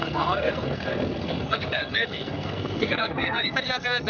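Wind blowing across the phone's microphone as a steady low rush, with a man talking over it in bursts.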